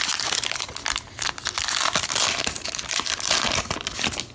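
A 2020 Bowman baseball card pack's plastic wrapper being torn open and crinkled: a run of irregular crackles, loudest about three seconds in, stopping just before the end.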